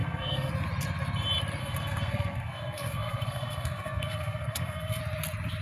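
A motor running steadily, its pitch creeping slowly upward over a few seconds, with a few light clicks.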